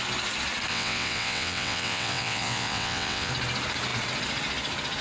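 Toy electric steam locomotives running on three-rail O gauge track: a steady rumble of metal wheels on the rails with a motor hum, swelling to its loudest about two seconds in.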